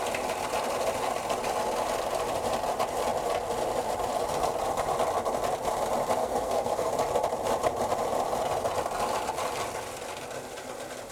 Nova Gorica, Slovenija - Žleb za Bevkovim trgom
The rain gutters furious vomit.
Nova Gorica, Slovenia, 6 June 2017